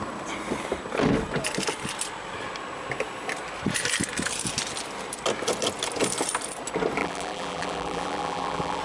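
Keys jingling and clicking as they are handled inside a Porsche's cabin, with a single heavy thump about a second in. Near the end a steady hum sets in.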